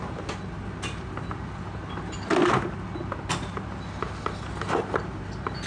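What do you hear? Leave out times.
Hard plastic battery-charger casings clacking and knocking as they are handled and set down on a tiled floor: scattered light clicks with a handful of louder clacks.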